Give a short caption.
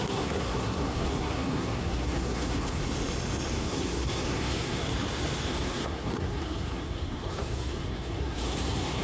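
Shellfish sizzling on a wire grill over a charcoal fire: a steady hiss with scattered small pops.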